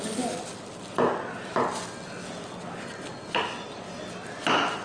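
A kitchen knife chopping butternut squash on a wooden cutting board: about five sharp strikes at uneven intervals.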